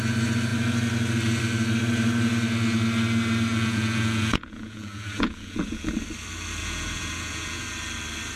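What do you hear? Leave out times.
Quadcopter's electric motors and propellers humming steadily while it hovers low.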